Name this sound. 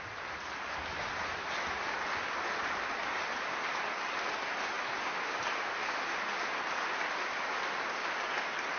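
audience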